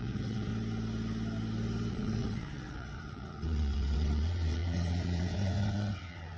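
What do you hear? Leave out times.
Fendt 614 LSA Turbomatik tractor's turbo diesel engine running hard under full load while pulling a sled, a deep steady drone.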